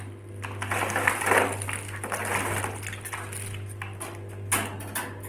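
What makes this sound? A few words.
birdcage rustling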